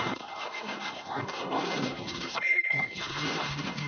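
Brush scrubbing and sloshing soapy water around the inside of a rubber tyre-basin. A short, high, steady beep cuts in about two and a half seconds in and is the loudest sound.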